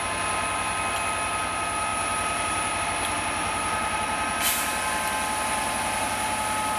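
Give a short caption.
Class 67 diesel locomotive's two-stroke V12 engine working steadily as it moves a rake of coaches, a constant rumble with whining tones that rise gently and fall back.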